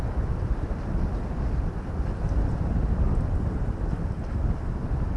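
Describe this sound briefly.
Wind buffeting the camera microphone: a loud, low rumble that swells and eases unevenly throughout.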